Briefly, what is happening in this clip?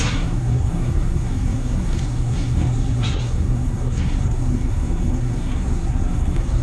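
Steady low room hum with a few faint, short clicks.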